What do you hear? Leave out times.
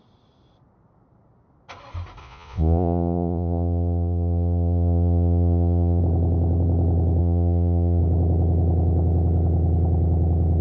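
2017 Ford Mustang GT's 5.0-litre Coyote V8 with a Magnaflow exhaust, cold-started.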